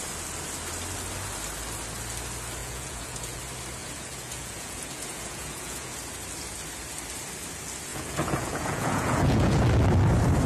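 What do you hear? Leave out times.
Heavy thunderstorm rain pouring steadily onto a paved street and parked cars.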